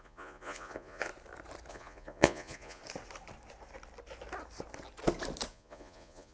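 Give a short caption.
Plastic courier mailer being slit and torn open, the plastic crinkling.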